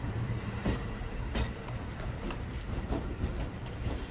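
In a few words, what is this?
train wheels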